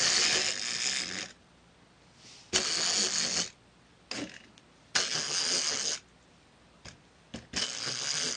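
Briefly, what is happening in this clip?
Two small plastic wind-up walking toys running together, their clockwork mechanisms giving a steady buzzing whir as they walk across a tabletop, after a few clicks as they are wound and set down.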